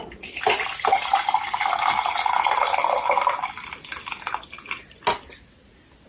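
Water poured from a stainless steel kettle into a ceramic mug for tea, running for about three seconds before it trails off. A few light knocks come as the pour begins, and one more click about four and a half seconds in.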